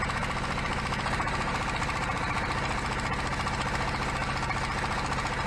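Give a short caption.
Small boat's engine running steadily with a knocking beat while the boat moves along.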